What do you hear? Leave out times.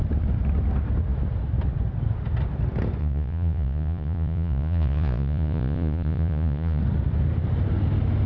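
Harley-Davidson touring motorcycle's V-twin engine running under way, a steady deep drone under a rushing noise of wind and road.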